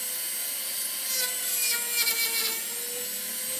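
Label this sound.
rotary tool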